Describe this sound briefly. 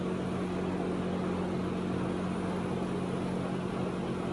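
Steady machine hum at an even low pitch.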